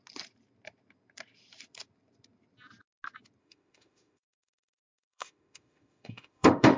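A clear rigid plastic card holder being handled as a thick relic card is fitted into it: scattered light clicks and scrapes of plastic, then near the end a quick run of four or five loud knocks.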